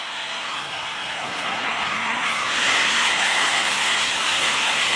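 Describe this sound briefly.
Outdoor ambience.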